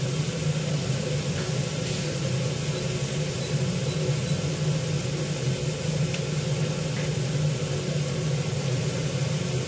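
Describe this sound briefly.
Chef's knife slicing button mushrooms on a wooden cutting board.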